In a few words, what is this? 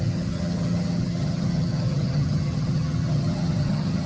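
4WD engine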